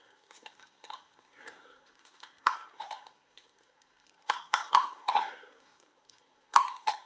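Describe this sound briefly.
Tomato paste being scraped out of a small tin into a multicooker's pot: irregular scrapes and clinks of a utensil against metal.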